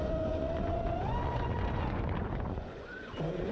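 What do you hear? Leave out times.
Traxxas M41 radio-controlled speedboat's brushless electric motor whining from on board, its pitch stepping up and down with the throttle over a steady rush of water.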